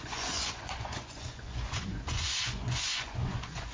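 Hand rubbing over a Chalk Couture adhesive transfer on a cloth: several short, soft rubbing swishes.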